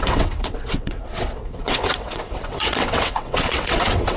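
Footsteps crunching on loose gravel and rock inside a mine tunnel: a handful of uneven steps, about one a second.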